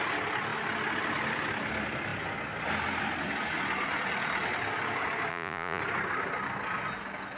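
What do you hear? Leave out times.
Mitsubishi palm-fruit truck's engine running steadily.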